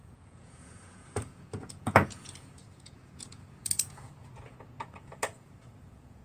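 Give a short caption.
Small metal tools and screwdriver bits clicking and rattling on a workbench.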